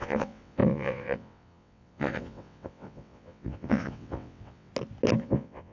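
Handling noise: irregular clusters of short knocks, clicks and scrapes, several bunches a second or so apart, loudest about a second in and past five seconds in.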